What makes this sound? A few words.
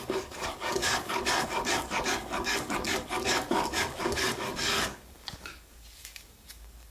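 spokeshave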